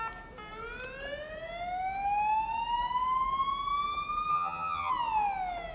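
A siren-like wail: one long tone that rises slowly in pitch for about four seconds, then falls away.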